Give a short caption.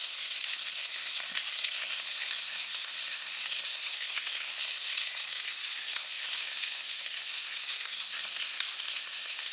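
Low-flow waterfall splashing steadily onto rock, a light, even hiss of falling water.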